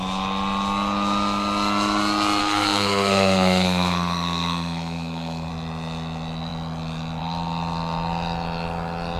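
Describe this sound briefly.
The DLE-100 twin-cylinder 100cc gas engine of a large-scale RC Super Decathlon running in flight, its propeller drone rising and falling in pitch as the plane is throttled up and back through its manoeuvres.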